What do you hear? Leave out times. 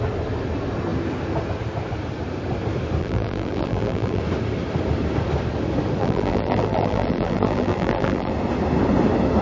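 Freight train rolling past at close range.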